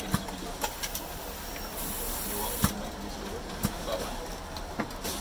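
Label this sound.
compressed air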